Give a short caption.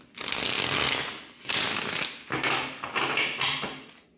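A tarot deck shuffled by hand.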